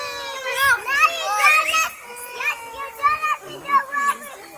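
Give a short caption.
Young children's high-pitched voices.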